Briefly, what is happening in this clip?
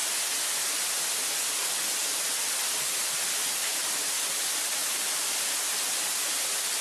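Small waterfall pouring from a rock overhang into a shallow pool, a steady, even rush of falling water with a strong hiss and no change throughout.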